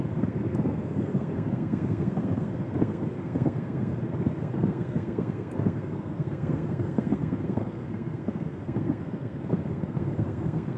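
Steady low rumble of a car driving at road speed, heard from inside the cabin: tyre and wind noise with no let-up.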